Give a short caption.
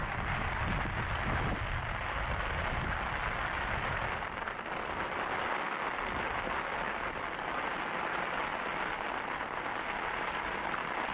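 Heavy rain falling steadily.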